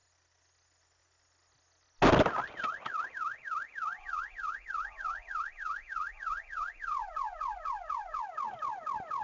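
A sudden loud bang, then a car alarm goes off: a fast up-and-down warble that about five seconds later switches to quick repeated falling sweeps, then cuts off suddenly.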